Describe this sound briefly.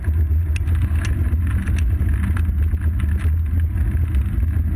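Steady, loud low rumble of wind and road vibration picked up by a seat-post-mounted action camera on a moving bicycle, with frequent small ticks and rattles throughout.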